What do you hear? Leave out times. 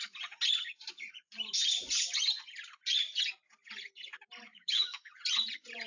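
A colony of budgerigars chattering, a dense, continuous stream of high chirps and squawks from many birds at once.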